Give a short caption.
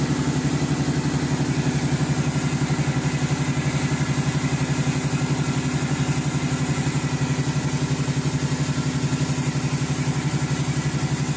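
Pneumatic garlic peeling machine running with its air blower: a steady, loud machine hum with a strong low tone and a rush of air over it.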